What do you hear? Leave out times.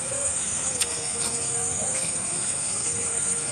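Field insects such as crickets chirping: a steady high-pitched buzz.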